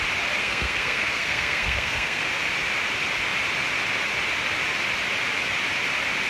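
Steady background hiss, strongest in the upper-middle range, with two faint low bumps about a half and one and a half seconds in.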